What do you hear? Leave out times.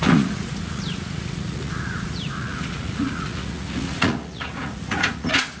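Knocks and thumps of potted saplings and their wheelbarrow being handled while the plants are loaded onto a truck.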